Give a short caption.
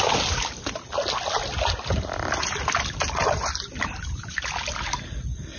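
Handling noises in a canoe.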